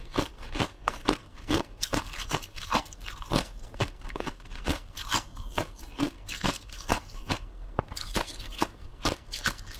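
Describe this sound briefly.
Hard ice cubes crunched and chewed close to a clip-on microphone: a dense run of sharp, cracking crunches that goes on almost without pause, thinning out now and then between bites.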